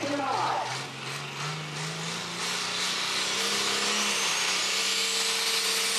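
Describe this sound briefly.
Turbocharged diesel engine of an International Super/Pro Stock pulling tractor at full load.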